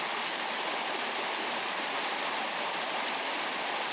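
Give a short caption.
Shallow river flowing over a stony bed: a steady, unbroken rush of water.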